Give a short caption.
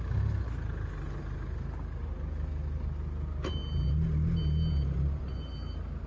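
Mercedes-Benz Sprinter van's engine running at low speed while the van is manoeuvred.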